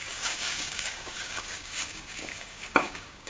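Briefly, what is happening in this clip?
A man quietly chewing a mouthful of chicken wing.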